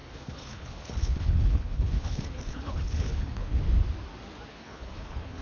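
Wind buffeting the microphone in low rumbling gusts, under faint, indistinct talk from the people present.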